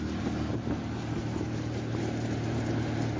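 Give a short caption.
Motor vehicle engine running steadily with road noise, heard from inside the moving vehicle.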